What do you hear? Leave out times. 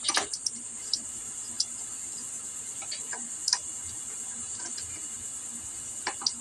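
Scattered, irregular light metallic clicks and clinks of a GY6 scooter engine's cam chain and camshaft sprocket being handled and fitted by hand, over a steady high hiss.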